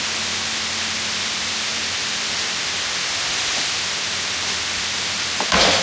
Begin avondklok210123 21h00
The beginning of the Corona curfew at 21h00, as recorded in the city of Groningen (Tuinbouwdwarsstraat/Klein Vaticaan) at the 21st of January 2021.
Het begin van de Corona-avondklok om 21:00, opgenomen in de stad Groningen (Tuinbouwdwarsstraat/Klein Vaticaan) op 21 januari 2021.
openen, veldopname, door, clock, bell, sluiten, curfew, deur, kerkklok, klein-vaticaan, corona-time, close, klok, time, avond, avondklok, coronatijd, groningen, field-recording, evening, open, church-bell, corona, tijd